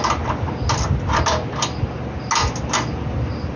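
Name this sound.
wrench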